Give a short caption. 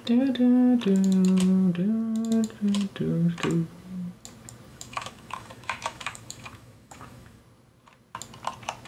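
Computer keyboard keys and mouse buttons clicking irregularly.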